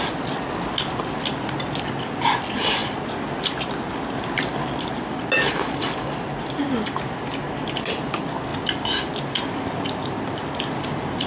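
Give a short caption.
Mouth sounds of someone eating cooked rice by hand: soft chewing and lip smacks, coming as scattered, irregular short clicks over a steady faint hiss.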